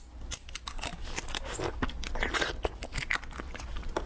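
Close-miked crackling and clicking as a small plastic jelly cup is peeled open, and the jelly is bitten and chewed. There are many quick, irregular clicks throughout.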